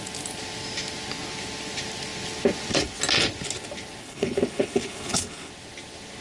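Small metallic clinks and taps from bench work: a few sharp clinks about two and a half seconds in as the soldering iron is put down, then a run of lighter clicks around four and a half seconds in while the soldered wires and LED strip are handled.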